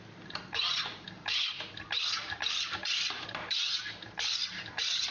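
SodaStream soda maker injecting CO2 into a 1-litre bottle of tap water in a rapid series of about ten short hissing gas bursts, a little under two a second, each starting with a click as the carbonation button is pressed.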